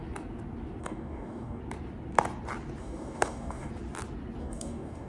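A pointed hand tool picking leftover glitter heat-transfer vinyl out from between stitched applique on a satin jacket: faint scattered ticks and light rustles, the sharpest tick about two seconds in.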